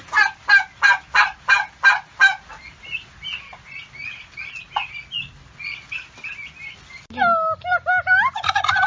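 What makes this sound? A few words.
turkey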